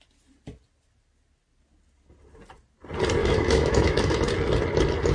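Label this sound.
turntable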